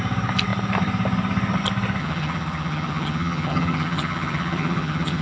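A small engine running steadily at idle, with an even, rapid pulse. A few faint clicks sound over it.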